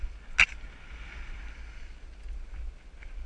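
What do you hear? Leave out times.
Mountain bike riding fast down a dirt singletrack: wind rumbling on the camera's microphone over tyre and bike noise, with three sharp knocks spread through it.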